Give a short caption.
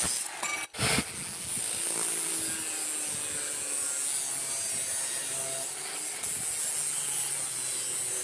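Angle grinder with a cutting disc cutting through the steel of an old circular saw blade, a loud, steady grinding hiss.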